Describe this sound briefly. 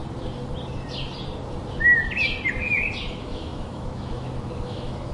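Zebra finches chirping.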